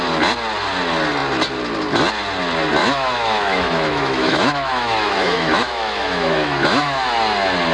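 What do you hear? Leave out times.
Kawasaki KX two-stroke dirt bike revving in quick repeated throttle blips, the pitch jumping up and falling back again and again.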